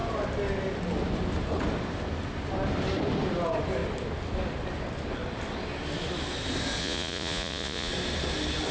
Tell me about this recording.
Building work on the corner of Queen Anne's Gate and Dartmouth Street, London. Sounds from the building site with passing pedestrians. Zoom H2n